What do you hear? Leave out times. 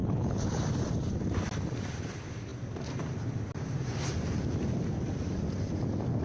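Rushing wind noise on the microphone of a camera moving fast down a snow slope, mixed with the scraping of snowboards on the snow.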